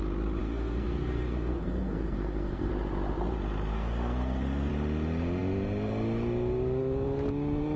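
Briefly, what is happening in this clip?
Inline-four sportbike engine pulling away.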